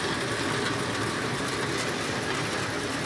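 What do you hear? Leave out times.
Turmeric grinding machine running with a steady, loud mechanical hum and rattle as dried turmeric fingers are fed into its hopper and ground.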